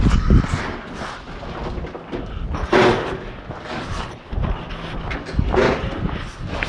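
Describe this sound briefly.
Footsteps and handling knocks while walking across a dirt construction lot.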